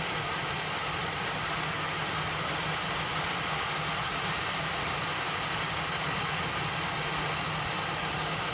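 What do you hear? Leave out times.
Jet airliner engines running steadily, a rushing hiss with a thin high whine on top that holds an even level.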